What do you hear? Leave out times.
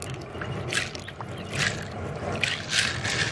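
Loose pearls rattling and clicking against one another and the inside of an open pearl mussel shell as fingers stir through them, in a string of short, uneven bursts.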